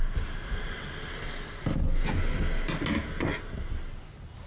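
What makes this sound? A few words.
packaging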